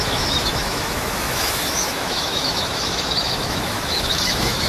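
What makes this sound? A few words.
sea waves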